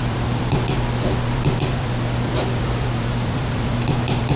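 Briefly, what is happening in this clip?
Sharp clicks of a computer mouse or keyboard, otherwise near silence with a faint steady hum.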